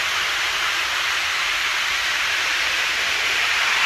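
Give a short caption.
Model trains running on a layout.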